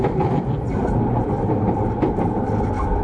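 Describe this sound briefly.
JR East E217-series commuter train's motor car running.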